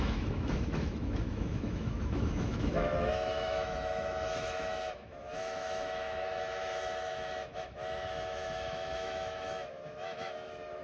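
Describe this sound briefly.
Edison No.1 4-4-0 steam locomotive running with a loud, dense noise.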